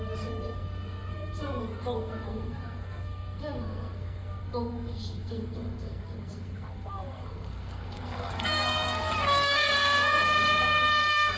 by democratic elections, Taiwan's first female president
Taipei City, Taiwan, 16 January 2016